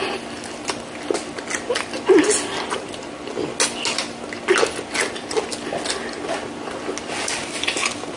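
Close-up eating sounds of fried chicken: scattered wet lip smacks, chewing and small crunches of the crispy skin, coming irregularly.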